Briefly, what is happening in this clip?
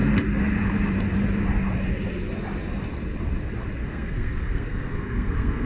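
A motor running steadily with a low rumble.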